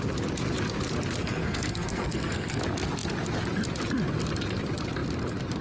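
Thunderstorm hail pelting gravel ground and spruce trees: a dense, steady patter with many sharp ticks of single hailstones striking. A brief, low, falling tone stands out about four seconds in.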